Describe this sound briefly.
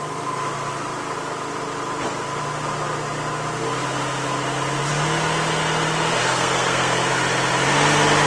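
Nissan Xterra's engine working at low speed over rocks, its revs rising and falling in small steps.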